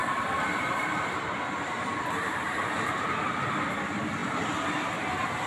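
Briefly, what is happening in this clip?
A spinning amusement ride running, with a steady mechanical rumble and noise as the cars circle.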